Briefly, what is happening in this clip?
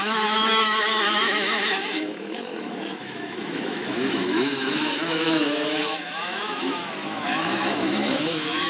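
Engines of small youth motocross bikes revving, their pitch rising and falling over and over as they ride the dirt track.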